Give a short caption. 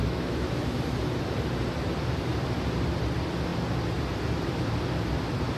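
Steady, even rushing noise of a large train station platform, with no distinct train or announcement sounds standing out.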